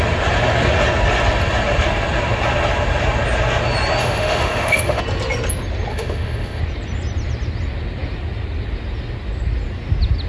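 CSX mixed freight train's cars rolling over the rails at a grade crossing, a steady clattering rumble that thins out about halfway through as the train moves off, leaving a low fading rumble and a few low thumps near the end.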